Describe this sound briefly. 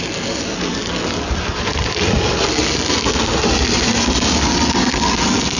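A wooden strip scraping and rubbing along the sheet-metal edge of a GAZelle hood while smoothing a bead of seam sealer.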